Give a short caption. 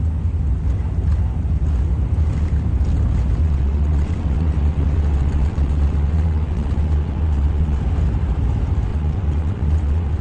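Airliner cabin noise during landing and the roll-out on the runway: a loud, steady, deep rumble with no breaks.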